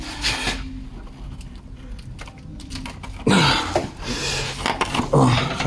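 Metal clicks of a wrench working an inner tie rod removal tool on a car's steering rack, as the tight inner tie rod is being broken loose, with a man's low voice sounds over the second half.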